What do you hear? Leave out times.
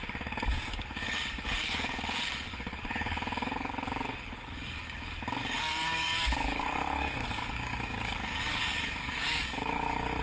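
Dirt bike engine revving up and down as the bike is ridden along a rough dirt trail, heard from a camera mounted on the bike. Several sharp knocks come through.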